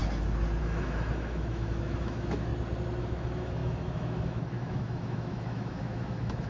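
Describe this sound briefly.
Straight truck's engine running under way, heard from inside the cab as a steady low drone over road rumble.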